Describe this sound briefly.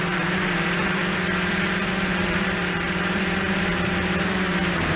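Quadcopter's electric motors and propellers running in flight, heard close up from the onboard camera.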